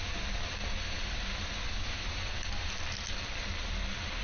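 Slices of top blade beef with asparagus and garlic sizzling steadily on a small tabletop grill, with a couple of light clicks midway.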